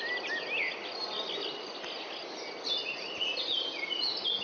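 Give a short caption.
Rainforest-style ambience: a steady high insect trill, like crickets, under many overlapping songbird chirps and whistles.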